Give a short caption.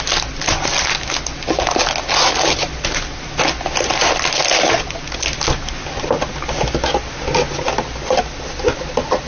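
A box of 2023 Score football cards being torn open and its wrapped card packs handled, ending with a pack being torn open: continuous crinkling of pack wrappers and tearing, with scattered sharp clicks and rustles.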